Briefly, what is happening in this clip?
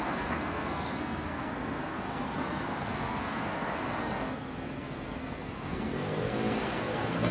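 City street traffic: a steady noise of passing cars and buses.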